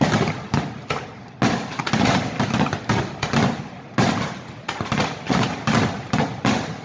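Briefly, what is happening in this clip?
Fireworks display: aerial shells bursting in quick succession, a rapid string of bangs.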